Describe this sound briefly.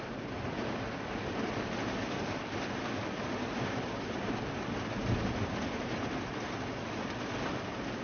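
Heavy thunderstorm rain falling steadily, heard from behind a rain-streaked window pane, with a low rumble underneath.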